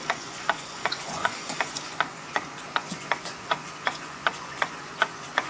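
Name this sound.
clock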